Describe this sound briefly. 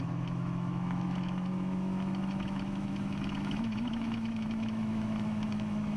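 2005 Kawasaki Ninja ZX-10R's inline-four with an aftermarket DanMoto racing exhaust, running at part throttle through a long corner.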